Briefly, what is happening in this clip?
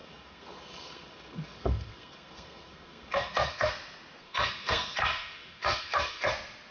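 Hammer blows on an old bearing race, driving the lower countershaft bearing into its bore in a truck transmission case.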